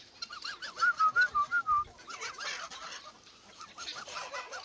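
Farmyard poultry calling: a steady string of short, repeated calls, with a loud quick run of them about a second in.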